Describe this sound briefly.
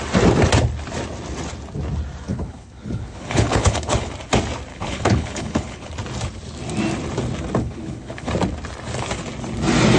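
Handling noise as a flexible duct's black plastic inner liner is worked over a round sheet-metal duct collar.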